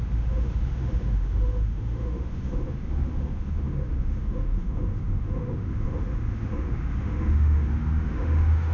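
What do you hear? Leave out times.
City street traffic over a constant low rumble.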